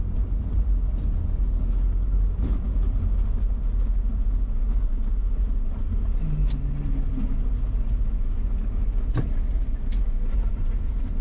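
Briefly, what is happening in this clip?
Steady low rumble of road and engine noise inside a moving car's cabin, with scattered light clicks and rattles throughout.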